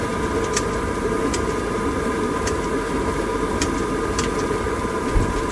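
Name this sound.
computer keyboard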